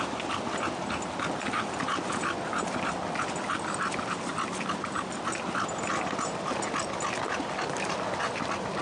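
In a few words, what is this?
dog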